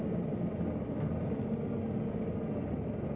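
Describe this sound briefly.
Neoplan N 4416 Centroliner city bus driving at a steady pace, its engine running with a continuous low rumble, heard from inside the passenger cabin.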